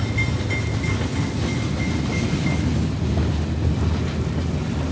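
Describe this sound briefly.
Freight train of tank cars rolling slowly past over a street crossing, with the low rumble of vintage EMD switcher locomotive diesel engines.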